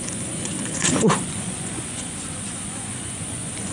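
A man's short grunt of effort about a second in, while he tugs on a snagged eel-fishing line at the burrow, over a faint steady high-pitched background hum.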